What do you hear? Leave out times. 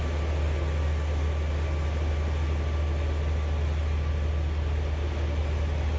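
Steady, loud, low engine drone that holds unchanged throughout.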